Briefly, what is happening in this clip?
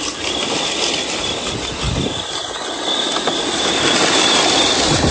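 Arrma Mojave 4S RC truck's brushless electric drivetrain whining at a high steady pitch as it drifts on loose sand and shingle, its spinning tyres spraying grit.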